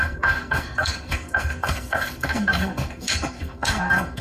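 Wooden pestle pounding papaya salad in a clay mortar, a steady run of sharp knocks at about three to four strikes a second, each with a short ring from the mortar.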